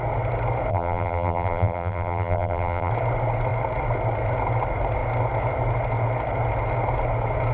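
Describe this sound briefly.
Steady wind and road rumble from a bicycle riding on wet pavement, picked up by a handlebar-mounted GoPro Hero 4.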